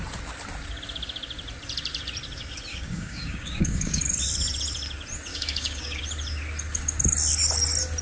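Small birds chirping and trilling repeatedly, with rustling and a thump from handling soil and plants about four seconds in and again near the end.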